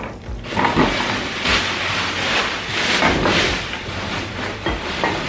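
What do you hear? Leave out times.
Thin plastic shopping bags rustling and crinkling as items are pulled out and handled.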